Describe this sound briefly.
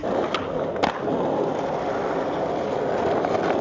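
Skateboard wheels rolling on rough pavement.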